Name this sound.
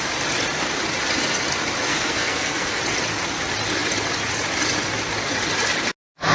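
floodwater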